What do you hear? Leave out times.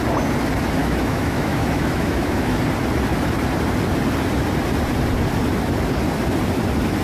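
Brown floodwater of a river swollen by heavy rain pouring over a concrete dam spillway and churning through rocky rapids: a loud, steady rush of turbulent water.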